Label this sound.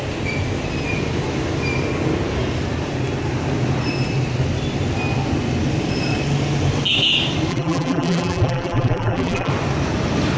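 background rumble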